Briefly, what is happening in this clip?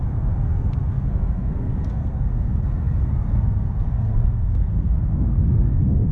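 Wind rumbling on the microphone, steady and low with gusty swells, with a few faint light clicks.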